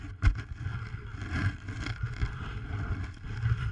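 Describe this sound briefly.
Wind buffeting a GoPro's microphone as a rumble, with the camera knocking and rubbing against snow-covered ski jackets and mittens as it swings on a handheld pole.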